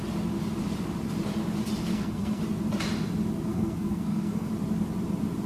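A steady low hum, with a brief rustle about two and a half seconds in.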